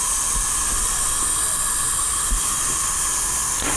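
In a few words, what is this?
hiss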